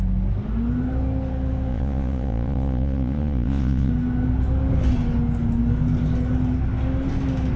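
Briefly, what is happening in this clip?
City bus engine and drivetrain heard from inside the cabin.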